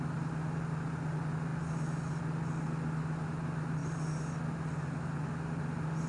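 Steady low hum, with a short high chirp about every two seconds.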